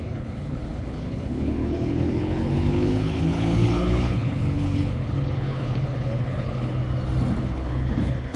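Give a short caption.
Street traffic rumbling steadily.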